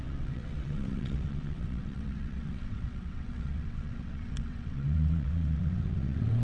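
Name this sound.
pickup truck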